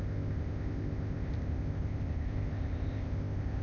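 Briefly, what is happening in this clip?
A steady low electrical hum with a slow pulsing underneath.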